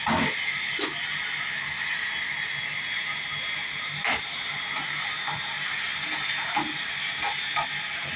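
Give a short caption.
A metal spoon clicking and scraping against a steel saucepan while stirring tamarind chutney: a few sharp knocks.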